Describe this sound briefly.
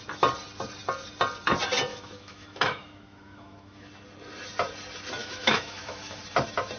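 Steel-wool scrubber pad held in pliers rubbing and scraping around the inside of a hot copper pan, wiping tin and flux over the lining during retinning, with occasional clinks of the pan and short pauses in the stroking.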